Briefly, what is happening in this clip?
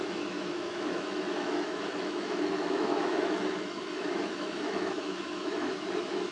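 Handheld blower running steadily, blowing rinse water off the inside barrel of a wheel: a rushing air noise with a constant motor whine.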